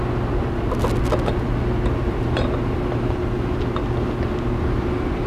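Steady low background hum, with a few faint clicks and taps as a paper air filter cartridge is handled and set into its plastic air cleaner base.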